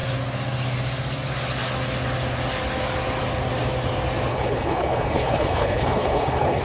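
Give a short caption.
Indian Railways EMD diesel locomotive approaching with a passenger train, its engine drone slowly growing louder.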